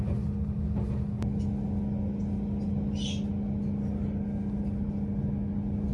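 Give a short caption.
Steady rumble of a Meitetsu μSKY (2000 series) airport express running at speed, heard inside the carriage, with a constant low hum.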